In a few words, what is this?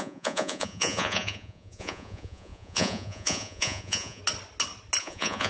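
hammer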